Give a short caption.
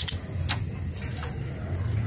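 Kaso-kaso bird singing.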